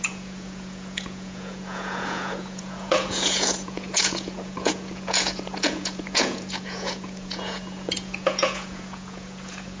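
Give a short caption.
Close-miked eating of fork-lifted noodles: wet chewing and mouth clicks.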